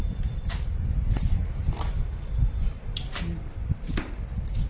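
Electric table-top wet grinder running, its stone roller turning in thick red chilli paste with a steady low rumble. Scattered sharp clicks and knocks sound over it every second or so.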